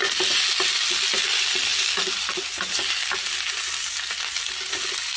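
Chicken feet and innards sizzling in oil in a large nonstick wok, with a spatula scraping and clacking against the pan as they are stir-fried. The strokes are irregular, and there is one louder knock near the end.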